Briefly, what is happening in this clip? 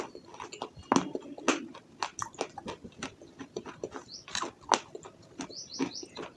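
Close-miked chewing and biting: irregular soft crunches and wet mouth clicks from a person eating.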